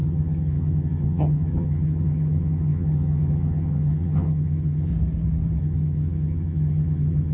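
Cabin noise of an Airbus A350-900 climbing after takeoff: the steady rumble and low drone of its Rolls-Royce Trent XWB engines at climb power, heard from inside the cabin.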